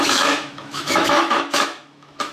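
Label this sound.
impact driver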